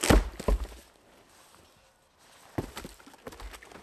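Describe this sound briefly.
A boot kicking and stomping a rotten stump in the snow: heavy thuds with the cracking and crunching of soft, decayed wood breaking apart.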